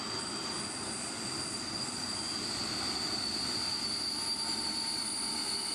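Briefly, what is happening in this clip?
Czech class 460 electric multiple unit braking into a station and coming to a stop.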